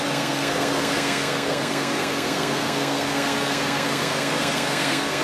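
Steady machinery hum from workshop equipment, with a few held low tones over an even hiss that does not change.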